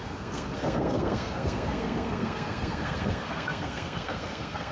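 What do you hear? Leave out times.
Freight train of sliding-wall wagons rolling past: a steady rumble of steel wheels on rail.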